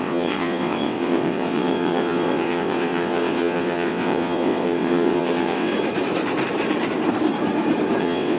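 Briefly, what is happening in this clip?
Vintage passenger carriages of a steam-hauled train running, heard from an open carriage window: a steady rumble of wheels on the rails with clickety-clack.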